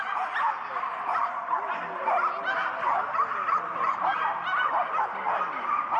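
Dogs yipping and barking in quick, overlapping calls over and over, the excited sound of dogs around an agility run.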